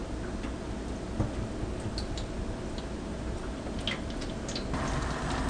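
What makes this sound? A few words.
pouring water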